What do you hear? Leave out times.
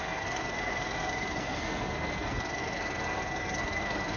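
Train wheels squealing on curved track as a Class 31 diesel-hauled train creeps into the platform: a steady, unbroken screech at two fixed pitches, one high and one lower, over a low rumble of the train rolling.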